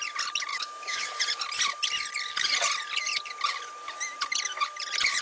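Fast-forwarded talk: voices sped up into rapid, high-pitched squeaky chatter, with a steady high tone running underneath.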